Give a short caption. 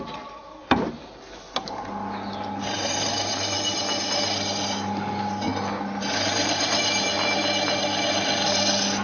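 Electric meat slicer cutting a fatty beef roll. After a few knocks.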